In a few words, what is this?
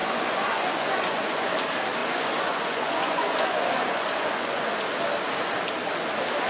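stream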